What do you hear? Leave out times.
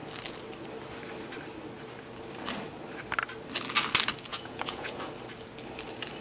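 A jingling cat toy, a fluffy toy mouse on a string, shaken in bursts as a Scottish Fold kitten bats and bites it.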